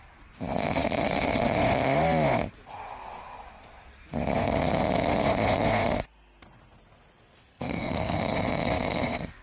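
Snoring: three long, loud snores, one about every three and a half seconds, with quiet breaths between.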